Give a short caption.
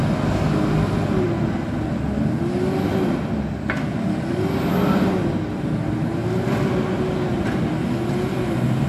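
JCB 435S loading shovel's diesel engine working a silage clamp. The revs rise and fall as it drives up the heap, backs off and climbs again.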